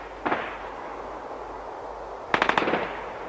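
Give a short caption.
Battle gunfire.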